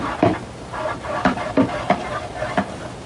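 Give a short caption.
Light clicks and taps of a paper-covered cardboard box and a plastic squeeze bottle of glue being handled, scattered and irregular.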